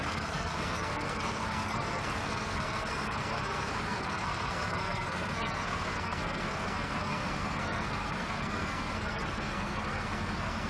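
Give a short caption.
Fire trucks' engines running as they crawl past at parade pace, a steady, even engine noise.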